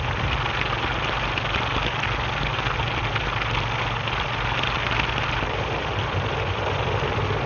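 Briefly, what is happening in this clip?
Heavy rain falling in a steady downpour, with a steady low rumble underneath, on an early sound-film track.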